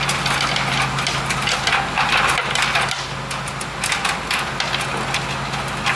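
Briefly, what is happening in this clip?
Eschlböck Biber 84 wood chipper, driven by a John Deere 8360R tractor, chipping tree trunks fed in by its crane.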